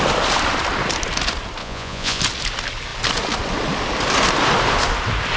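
Small Black Sea waves washing onto a pebble beach. The rush of surf swells at the start and again about three and a half seconds in, with sharp clicks of pebbles over it.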